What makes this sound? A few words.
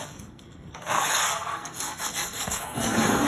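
plastering trowel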